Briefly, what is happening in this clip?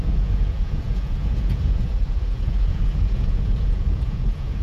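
A car driving slowly, heard from inside the cabin: a steady low rumble of engine and road noise.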